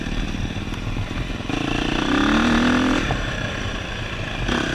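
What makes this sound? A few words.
motorcycle engine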